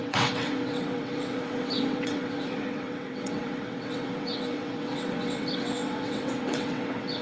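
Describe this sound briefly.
Background room sound.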